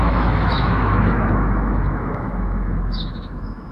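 Light propeller aircraft droning overhead, its engine noise fading from about three seconds in as it flies off. A bird chirps briefly a few times.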